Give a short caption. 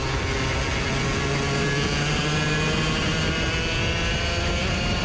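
Racing go-kart's engine heard onboard, running hard at high revs. Its pitch falls and climbs several times as the kart slows for corners and accelerates out.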